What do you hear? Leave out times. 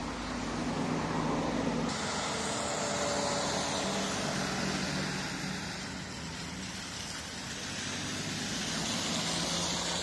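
Car tyres hissing through wet slush on a snowy road as traffic passes.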